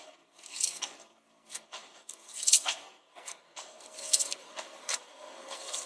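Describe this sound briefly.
Steel pointing tool scraping and rubbing along fresh mortar joints in a brick wall, in short, irregular strokes.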